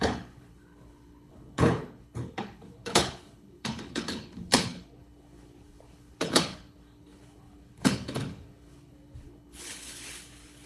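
Food storage containers being set down on refrigerator shelves: a series of separate clunks and knocks, with a short rustling hiss near the end.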